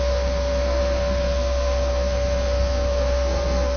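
Steady electrical hum with a constant mid-pitched tone and a light hiss underneath: background noise of the recording chain.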